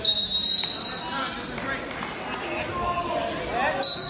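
A wrestling referee's whistle: one loud blast of about half a second stopping the action, then a short blast near the end that starts the wrestling again from the down position.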